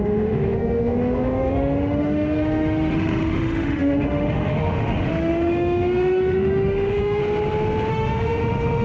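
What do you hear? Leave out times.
Sport motorcycle engine under way at speed, with wind rushing over the microphone. The engine note sags slowly and holds.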